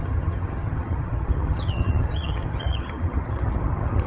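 A small songbird calling: a quick run of descending chirps about a second in, then a few short wavering notes, over a steady low rumble.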